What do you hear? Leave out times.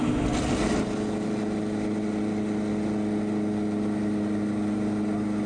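Corn grinding mill running steadily while cracking dried corn kernels, a loud mechanical grinding over a steady motor hum.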